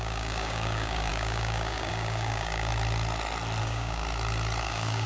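Powertrac 445 tractor's diesel engine running under heavy load as it pulls an 18-disc harrow through the soil. It gives a steady low drone that swells and dips about once a second. The owner calls this engine, its pump and its clutch worn out.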